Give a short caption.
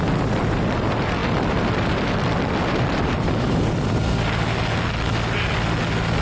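John Deere 5045D tractor's three-cylinder diesel engine running steadily under load at road speed, heard from the driver's seat, with a broad rush of wind and tyre noise on the wet road.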